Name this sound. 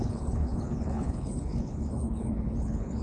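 bird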